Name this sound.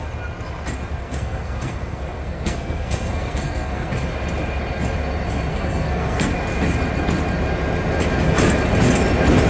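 diesel locomotive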